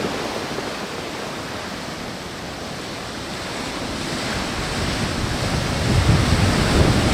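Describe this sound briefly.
Ocean surf breaking and rushing up the beach, a storm swell from a distant hurricane, the wash swelling and fading with each wave, with wind buffeting the microphone.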